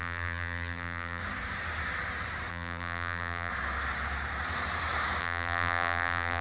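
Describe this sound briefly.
Road traffic on a busy street.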